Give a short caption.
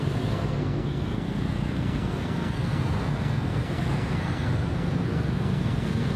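Dense street traffic of many motor scooters and motorbikes running past, a steady engine hum with a few short horn toots.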